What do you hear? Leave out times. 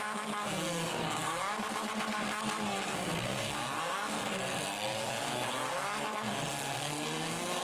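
Demolition derby cars' engines revving hard, several at once.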